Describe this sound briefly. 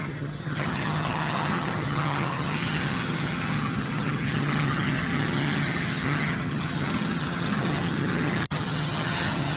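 Small single-cylinder four-stroke pit bike engine revving hard on a motocross track, its pitch repeatedly climbing and dropping as the rider accelerates and backs off over the jumps.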